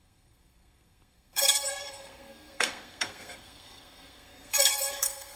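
Metal frying pan clanking against a gas stove's burner grate: two sharp clanks that ring on for about a second, one about one and a half seconds in and one about four and a half seconds in, with lighter knocks between them.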